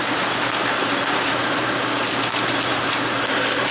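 A Ragdoll cat scuffling on carpet as it grapples and bunny-kicks a fabric catnip banana toy: irregular soft ticks and clicks, the sharpest about two and a half seconds in, over a steady low hum.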